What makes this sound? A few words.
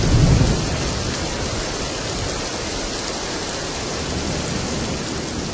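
thunderstorm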